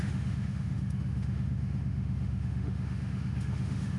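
Pickup truck's engine running steadily, heard from inside the cab as the truck drives through flooded, muddy dirt-road puddles.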